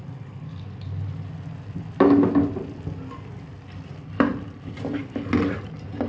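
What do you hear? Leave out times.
Metal ladle stirring in an aluminium pot, scraping and knocking irregularly against the pot as split yellow lentils are mixed into an onion-tomato masala.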